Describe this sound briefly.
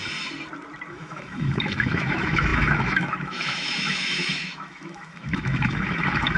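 Scuba breathing heard underwater: a short hiss of inhalation through the regulator's demand valve.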